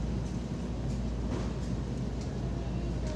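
Steady low rumble of supermarket ambience, with a few faint clicks.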